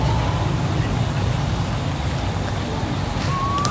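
Steady low rumble of road traffic. A short rising whistle-like call comes near the end.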